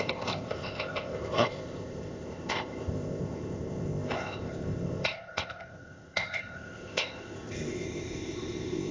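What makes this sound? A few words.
cooking pot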